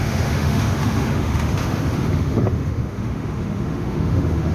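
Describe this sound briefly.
Steady road and engine rumble heard from inside a moving car's cabin.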